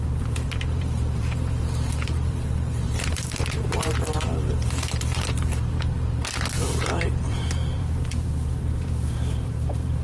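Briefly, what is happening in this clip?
Soft plastic wet-wipes pack crinkling and rustling with scattered sharp clicks as its resealable label is peeled back and a wipe is pulled out. A steady low hum runs underneath.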